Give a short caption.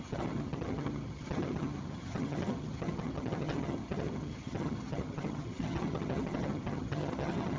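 Aerial fireworks going off in a rapid, continuous barrage.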